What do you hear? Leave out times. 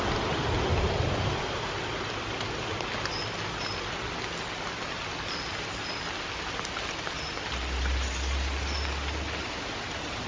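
Forest ambience.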